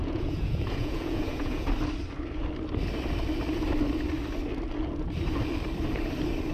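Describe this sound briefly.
Intense Sniper cross-country mountain bike riding a dry, loose dirt trail: a steady noise of tyres rolling over dirt and the bike rattling, picked up by the onboard camera.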